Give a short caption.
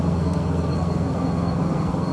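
Brantly B-2B light helicopter running steadily.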